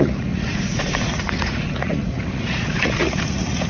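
Small waves slapping and splashing against a sit-on-top kayak's hull, with steady wind rumble on the microphone and a few light knocks.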